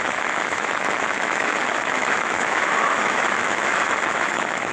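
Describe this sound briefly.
Steady rain falling on a wet paved street, a dense, even hiss of many small drop hits.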